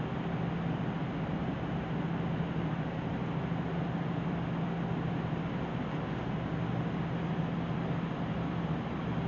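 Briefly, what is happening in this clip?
KiHa 75 diesel railcar's Cummins diesel engine idling with a steady, unchanging hum while the train stands at a platform, heard from inside the car.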